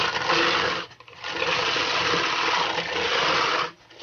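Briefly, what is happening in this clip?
Electric ice shaver grinding ice cubes into shaved ice.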